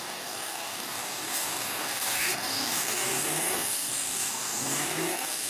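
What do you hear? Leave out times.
Tatra 815 6x6 trial truck's diesel engine working under load in deep mud.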